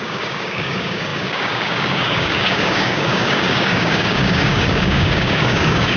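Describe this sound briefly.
Bacon sizzling and spitting on a hot cast-iron pot-lid griddle.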